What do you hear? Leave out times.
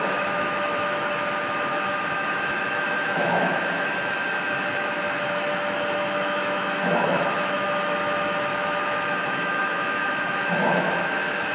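CNC router running a G-code job under Mach3 control.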